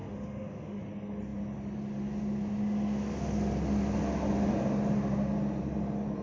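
A steady motor drone holding one pitch, growing louder through the middle and easing off near the end.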